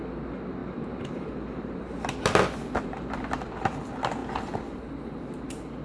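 Handling noise: a cluster of clicks and crackles from a clear plastic packaging tray as a Wi-Fi antenna is set into it and lifted out. It is loudest about two and a half seconds in, with a last click near the end, over a steady low hum.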